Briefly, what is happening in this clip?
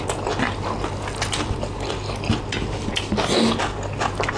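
Close-up eating sounds of two people eating rice and mutton curry by hand: chewing and many short wet mouth clicks.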